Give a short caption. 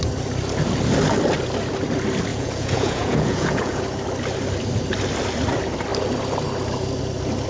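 Steady low hum of a boat's engine running, with scattered soft rustles and clicks as waxed floss and a rigging needle are worked through a squid on a plastic cutting board.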